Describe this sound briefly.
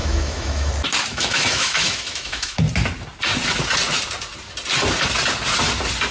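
A long pole poking and knocking among tree branches, with leaves rustling and twigs clattering in irregular bursts, some sharp and loud.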